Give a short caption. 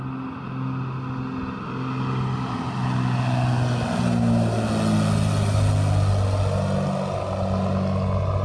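Twin-engine propeller flying boat passing low overhead.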